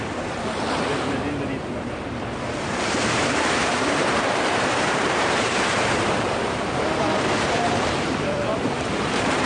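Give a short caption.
Ocean surf washing against the shore in long swells.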